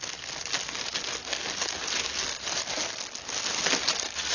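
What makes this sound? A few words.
packaging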